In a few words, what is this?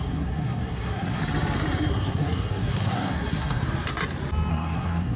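traffic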